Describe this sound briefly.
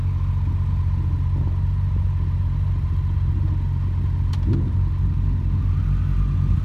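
Motorcycle engine idling steadily close by.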